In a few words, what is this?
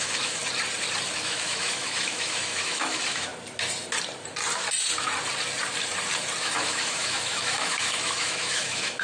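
spoon stirring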